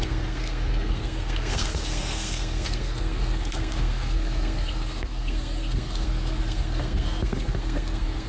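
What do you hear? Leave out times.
A motor runs steadily with a low, even hum, with light wind on the microphone.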